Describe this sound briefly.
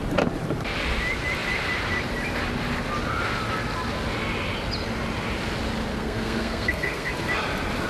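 Garden hose being dragged off a hose reel.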